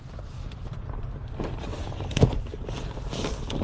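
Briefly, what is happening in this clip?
Rustling and a few sharp knocks as gear is handled inside a truck.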